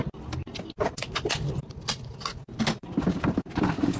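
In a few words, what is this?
liquid pouring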